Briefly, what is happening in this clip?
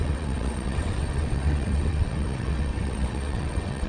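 Freight train of tank cars rolling past: a steady low rumble of steel wheels on the rails, with faint steady high tones above it.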